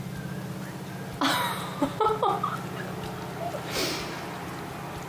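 A woman's short wordless laughs and giggles, a few quick voiced bursts, then a breathy exhale, over a steady low hum in the room.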